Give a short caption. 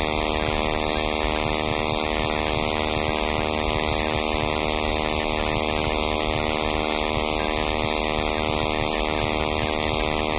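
Steady, unchanging electrical mains hum with many evenly spaced overtones, and a faint high whine and hiss above it.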